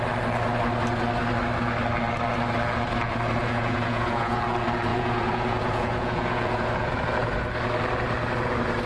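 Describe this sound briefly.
A search-and-rescue helicopter running low over the sea, its rotor and engines giving a loud, steady drone that does not change.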